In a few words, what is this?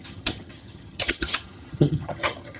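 solder sucker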